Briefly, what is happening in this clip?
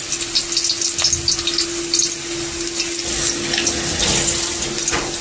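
Chopped garlic and onion sizzling quietly in oil in a wok, with small crackles.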